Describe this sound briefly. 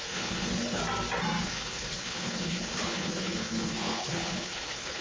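Potatoes and onions frying in hot oil in a pot: a steady sizzle.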